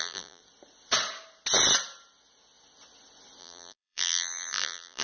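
Pneumatic french fry cutter's SMC air cylinder cycling, twice: loud bursts of compressed-air hiss from the valves, each with a sharp clack as the cutter's stroke ends.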